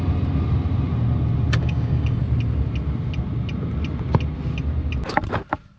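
Car driving on a wet road in rain, heard from inside the cabin: a steady low rumble of road and engine noise with a light, regular ticking about two or three times a second. The noise stops abruptly near the end.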